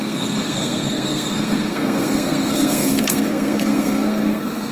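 Steady machine hum with a thin high whine from powered workshop machinery, and a sharp click a little after three seconds in.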